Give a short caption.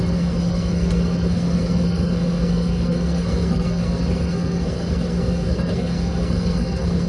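Cabin noise inside a Boeing 717 taxiing: its rear-mounted Rolls-Royce BR715 turbofans run at low power, giving a steady low hum under an even rush of engine and cabin-air noise.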